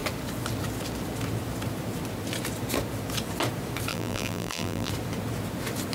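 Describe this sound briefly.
Panini Mosaic basketball trading cards being flipped through by hand, each card slid off the stack with a faint click or snap.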